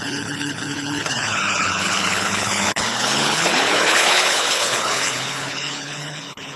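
A nitrous-fed Chevy Blazer and a turbocharged Nissan Hardbody pickup racing at full throttle. About three and a half seconds in, the Blazer passes close by as a loud rush of engine noise, its pitch rising and then falling as it pulls away down the track.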